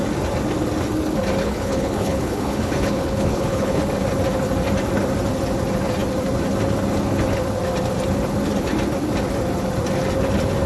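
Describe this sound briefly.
Miniature-gauge train pushing a Russell snowplow through deep snow: a steady rush of snow pouring over and off the plow blade, with the train's running and wheel noise and a continuous mechanical hum underneath.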